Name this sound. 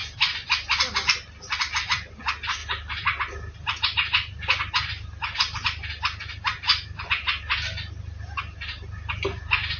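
bird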